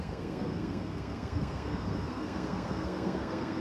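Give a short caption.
Busy street ambience.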